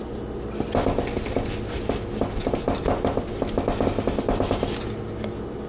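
Paintbrush dabbing and tapping against a canvas: a run of irregular taps, several a second, starting about half a second in and lasting about four seconds.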